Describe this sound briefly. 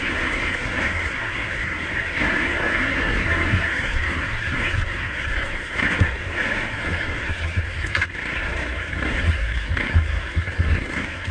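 Dirt bike engine running under way on a trail.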